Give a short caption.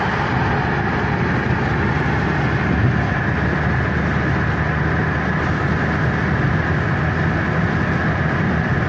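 Steady road noise heard inside a car's cabin at highway speed: tyre and engine noise.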